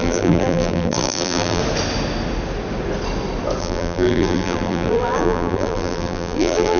Voices from ticket office with the ambience of the St John Cathedral.